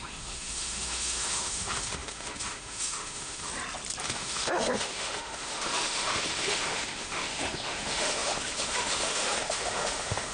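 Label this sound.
dog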